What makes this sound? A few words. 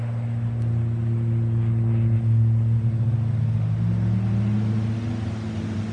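airplane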